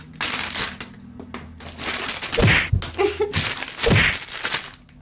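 Handling noise: scuffling and several dull thumps. The two loudest come about two and a half and four seconds in.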